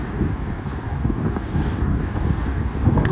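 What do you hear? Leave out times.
Wind buffeting the microphone: a steady, uneven low rumble with a couple of faint ticks.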